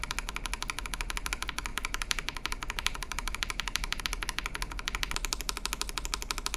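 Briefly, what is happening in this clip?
Fast, continuous typing on a 65% mechanical keyboard with lubed tactile switches.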